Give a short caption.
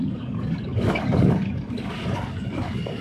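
Pickup truck's engine and road noise heard from inside the cab.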